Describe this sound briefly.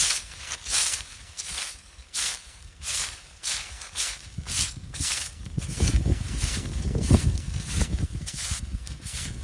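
Broom sweeping dry leaves off black plastic landscape fabric.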